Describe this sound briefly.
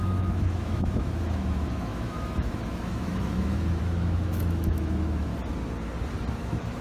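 Kubota BX23S compact tractor's three-cylinder diesel engine idling steadily.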